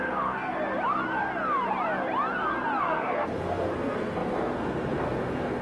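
Several police car sirens wailing together, each rising and falling about once a second. They cut off abruptly a little over halfway through, leaving an even, noisy background.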